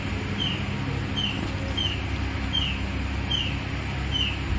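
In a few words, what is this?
animal call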